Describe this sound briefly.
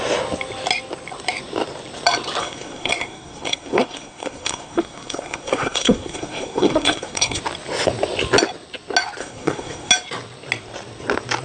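Close-miked eating: a metal spoon scraping and clinking on a ceramic plate of fried rice, with chewing and crunching of small round tiktak crackers. Many short clicks and crunches.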